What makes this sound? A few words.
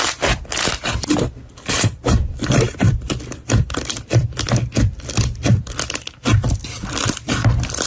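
slime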